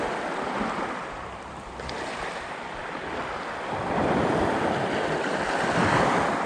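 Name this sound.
waves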